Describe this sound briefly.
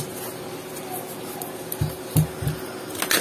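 Oracle card deck being shuffled by hand.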